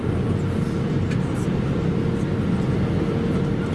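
Steady cabin noise aboard an Airbus A320-232 in flight: a dense, even rumble of engine and rushing air heard from inside the cabin, with a faint steady hum.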